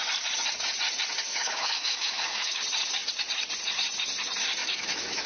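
Compressed-air blow gun hissing steadily, blasting dust and dirt off a scooter's engine and rear-wheel area.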